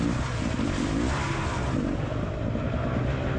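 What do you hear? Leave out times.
Dirt bike engine running under constantly changing throttle, its pitch rising and falling as it revs up and down.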